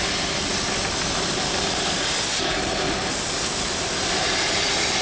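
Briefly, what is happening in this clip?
Henrob 2000 oxy-acetylene torch flame hissing steadily as it cuts through steel plate.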